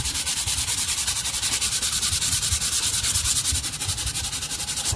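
Hand sanding with sandpaper on the painted edge of a wooden crate, in rapid, even back-and-forth strokes that stop just before the end. The sandpaper is scuffing through thick paint to bare the wood edges for a distressed vintage finish.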